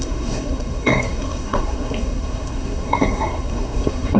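Metal spoon clinking against a glass bowl while stirring fish bait wetted with hot water: a few separate light clinks, one ringing briefly about three seconds in.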